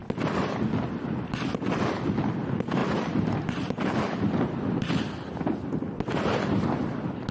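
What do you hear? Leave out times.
500-gram, 20-shot daytime colour-smoke cake with thunder firing shot after shot.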